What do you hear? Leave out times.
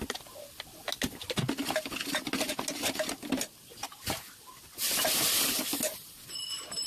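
Metal ladle stirring and scraping frying masala in an aluminium pressure cooker: a run of clinks and scrapes.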